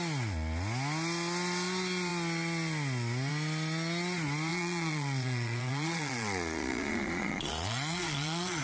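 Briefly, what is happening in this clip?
Husqvarna 365 two-stroke chainsaw cutting into the base of a large rain tree trunk. The engine pitch repeatedly sags under load and climbs back.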